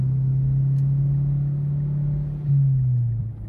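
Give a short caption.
Turbocharged 2.3-litre four-cylinder Mazdaspeed6 engine, with a full 3-inch exhaust and Apexi N1 muffler, heard from inside the cabin. It pulls away from a standstill and accelerates.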